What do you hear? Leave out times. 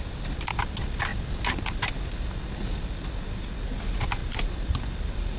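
Computer keyboard and mouse clicking: a quick run of about six key clicks.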